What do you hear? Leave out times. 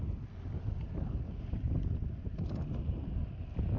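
Wind buffeting the microphone of a camera on a moving road bike: a gusty, uneven rumble with a few faint clicks.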